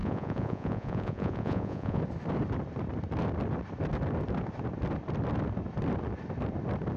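Loud wind rush buffeting the microphone at the open window of an express train running at high speed, with the train's running rumble underneath.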